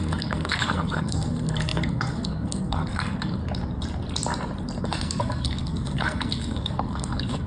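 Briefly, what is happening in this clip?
Domestic duck dabbling its bill through water in a glass bowl of chopped tomato and spinach as it feeds: a steady run of quick, irregular wet clicks, drips and slurps.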